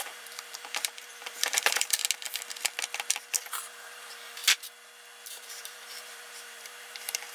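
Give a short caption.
Screwdriver prying and scraping at the seams of a plastic speaker housing, with quick clicks and snaps of plastic against plastic and metal, played back sped up. A steady faint hum runs underneath.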